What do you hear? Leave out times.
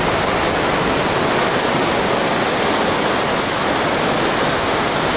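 Whitewater rapids rushing steadily, an even, unbroken hiss of churning water.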